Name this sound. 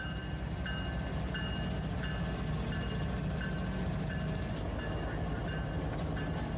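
freight train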